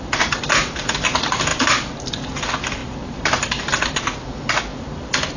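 Computer keyboard typing in quick runs of keystrokes with short pauses between them, a few keys struck noticeably harder than the rest.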